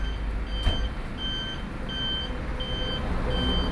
Guangfu Rd., 大漢村 Hualien County - In front of the convenience store
In front of the convenience store, In the street, Traffic Sound, The weather is very hot
Binaural recordings